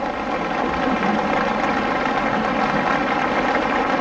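A concert audience applauding steadily, many hands clapping together.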